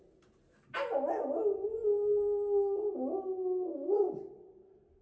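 Young puppy howling: one long, wavering howl starting about half a second in, after the tail of an earlier one fades out.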